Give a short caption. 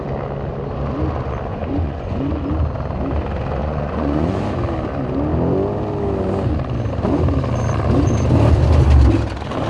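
Trophy truck engines revving hard as off-road race trucks go by on a dirt course, the pitch rising and falling in repeated surges.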